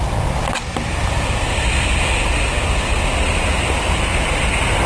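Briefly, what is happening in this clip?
Ground firework cake going off.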